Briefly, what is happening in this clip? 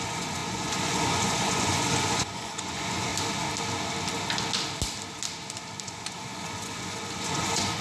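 Food sizzling in a stainless steel frying pan on a gas hob while being stirred with a spatula.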